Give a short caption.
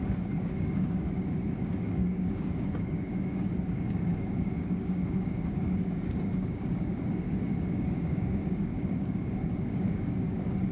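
Cabin noise inside a Boeing 767-300 rolling slowly on the ground after landing, its twin jet engines at idle. It is a steady low hum with a thin high whine over it, unchanging throughout.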